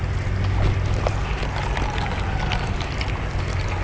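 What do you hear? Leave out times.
A small bass being reeled in on a baitcasting reel, with scattered light splashes and clicks over a steady low hum.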